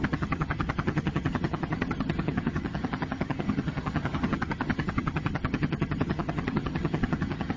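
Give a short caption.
Light helicopter in flight.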